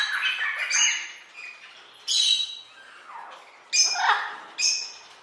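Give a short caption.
Parrots calling.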